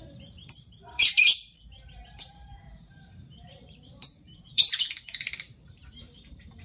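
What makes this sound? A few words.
lovebird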